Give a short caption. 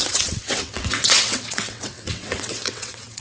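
Thick, glossy slime squeezed, folded and stretched by hand, giving irregular sticky crackles and pops, with a couple of quieter spells in between.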